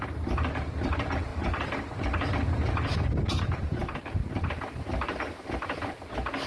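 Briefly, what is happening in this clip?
Lister 3 hp side-valve hit-and-miss stationary engine running on its governor. It makes a steady fast clatter of valve gear and mechanism.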